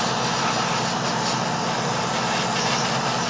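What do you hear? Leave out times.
Airbrush spraying paint with a steady hiss over the hum of its air compressor.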